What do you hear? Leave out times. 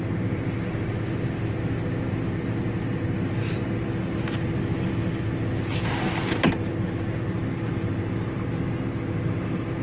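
PDQ ProTouch Tandem car wash machinery running: a steady motor hum with water spraying as the spinning brushes scrub the car.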